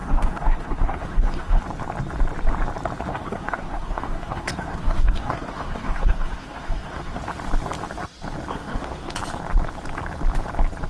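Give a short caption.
Bread-dough gulab jamun balls deep-frying in hot oil in a small steel pot: steady bubbling and crackling of the oil. Now and then a metal slotted spoon clinks against the pot as the balls are turned.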